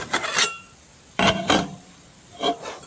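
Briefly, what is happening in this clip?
Scrapes, clicks and knocks from cutting a loaf of hardened hot-process soap with a crinkle cutter in a cutting box.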